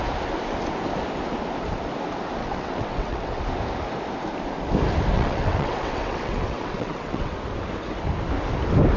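Fast, shallow river riffle rushing over stones, with wind buffeting the microphone in gusts, strongest about four and a half seconds in and near the end.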